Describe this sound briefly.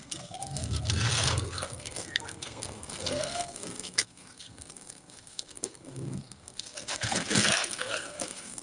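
Dry, crumbly sand-cement crushed and broken up by hand, in irregular gritty crunches with loose grains and powder pattering down.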